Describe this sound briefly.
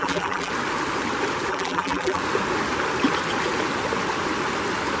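Shallow creek running over gravel and logs: a steady wash of flowing water.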